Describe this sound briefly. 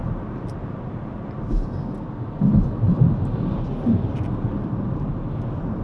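Cabin noise of a Dacia Sandero Stepway Extreme cruising on a wet road: a steady low rumble of engine and tyres.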